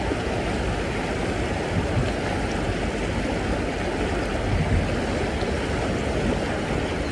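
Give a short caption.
Steady rush of a fast-flowing creek running over riffles, with a few sharp clicks.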